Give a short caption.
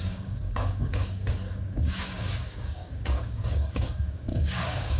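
Silicone spatula stirring and scraping a thickening milk mixture around a non-stick pan on the heat: faint, irregular scraping and a low sizzle, with a few sharp clicks.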